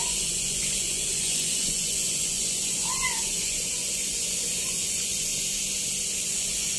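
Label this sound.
kitten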